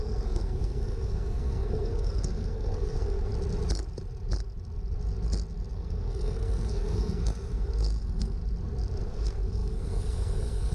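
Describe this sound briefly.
Wind rushing over the microphone of a camera on a bicycle moving at about 25 mph, a steady heavy rumble, with road and tyre noise and a few short clicks from the bike.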